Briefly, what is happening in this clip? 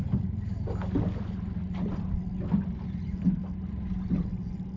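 A boat's motor idling steadily, with irregular soft knocks of water against the hull.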